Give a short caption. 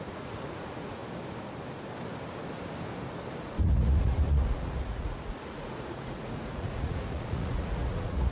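Rough, storm-churned sea surf and wind, a steady rushing noise.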